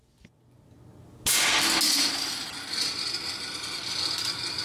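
A sudden loud clattering knock about one and a half seconds in, with a second one about half a second later, ringing out along a hard-floored hallway. A steady hiss follows and slowly fades.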